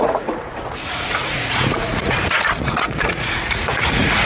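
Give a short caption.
Hammer blows on wooden pallets: several sharp knocks as the pallet boards are struck and broken apart.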